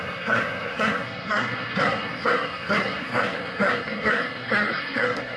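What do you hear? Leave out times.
Steam-locomotive chuffing from the MTH Proto-Sound 3 sound system in a 1:29-scale Union Pacific FEF-3 #844 model, played through the locomotive's speaker.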